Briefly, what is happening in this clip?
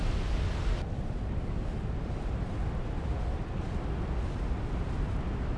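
Wind buffeting the microphone: a steady low rumble under a rushing hiss.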